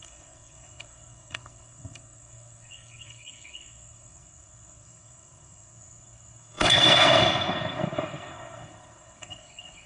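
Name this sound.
rifle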